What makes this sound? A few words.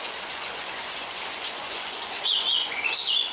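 bird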